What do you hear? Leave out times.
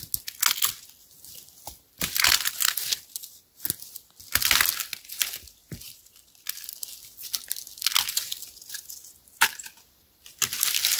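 Dry dead wood cracking and snapping in irregular sharp breaks, with the rustle of brush in between.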